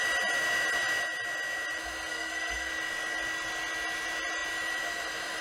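KAIWEETS KEH01 mini heat gun running on its low setting, its fan blowing a steady rush of air with a high whine as it heats solder paste on a circuit board. The sound drops noticeably about a second in, then holds steady.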